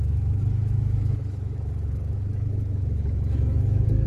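Car engine and road noise heard from inside the cabin as the car drives slowly: a steady low drone that eases briefly about one and a half seconds in.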